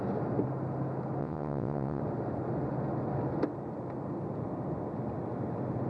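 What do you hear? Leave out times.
Inside a moving car in the rain.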